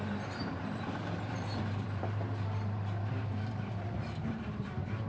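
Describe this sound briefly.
Pickup truck hauling a truck camper, its engine running steadily at low revs as it creeps up a steep dirt hill in four-wheel-drive low.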